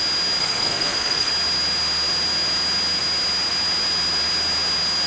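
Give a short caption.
Steady cockpit drone of a Cessna 172 cruising with engine and propeller at constant power: an even hiss of engine and airflow over a low hum, with a thin steady high whine on top.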